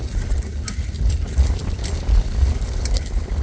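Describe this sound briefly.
Bicycle riding over a sandy dirt trail: a steady low rumble of wind on the microphone and tyres rolling, with scattered sharp clicks and rattles from the bike and trail.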